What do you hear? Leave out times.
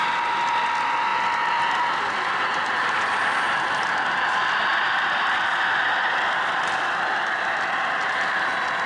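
A model freight train rolling steadily along the layout's track, its wheels running on the rails, over the constant murmur of a crowd in an exhibition hall.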